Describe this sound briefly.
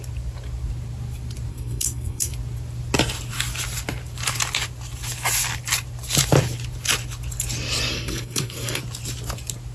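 Small metal binder clips clamped onto the top and bottom edges of a stack of paper journal pages.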